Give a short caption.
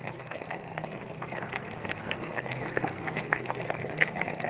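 Thick crab gravy simmering in a pan, bubbling and popping with a steady fine crackle.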